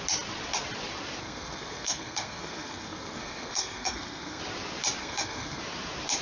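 Computer mouse button clicking in pairs, five pairs about a second and a half apart, the two clicks of each pair about a third of a second apart, as the button is worked to drag on-screen controls.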